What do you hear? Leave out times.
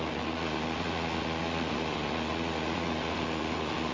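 Steady in-flight aircraft cabin noise: an even rushing hiss with a constant low engine hum and several steady tones, unchanging throughout.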